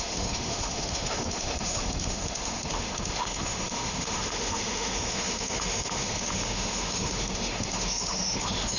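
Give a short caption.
Riding noise from a recumbent bicycle moving at about 12 mph: a steady low rumble of wind and road noise, with a hiss, crossed by many quick clicks and rattles.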